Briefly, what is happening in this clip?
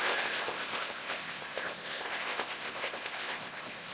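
Upright bagless vacuum cleaner running steadily, its head pushed back and forth through a heap of confetti, beads and small plastic bits that rattle up the suction into the bin.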